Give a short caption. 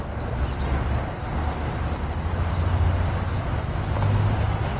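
Crickets chirring steadily in a high, unbroken band, over a low steady rumble.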